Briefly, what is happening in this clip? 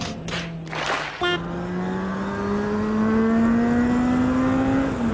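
Motorcycle engine pulling away: the engine note holds steady.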